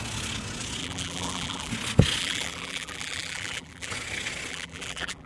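Sandpaper rubbing by hand around the outer ring of a metal air-horn diaphragm plate, a steady scratchy rasp that pauses briefly and stops near the end. A single brief knock sounds about halfway through.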